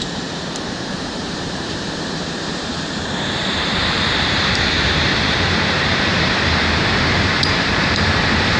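Steady rushing hiss that grows louder about three and a half seconds in, with a few small clicks at the start and two more near the end.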